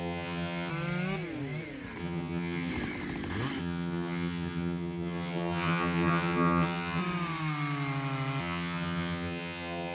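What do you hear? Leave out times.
Two-stroke chainsaws running at full throttle while cutting through a log together, the engine pitch sagging and recovering again and again as the chains load in the wood.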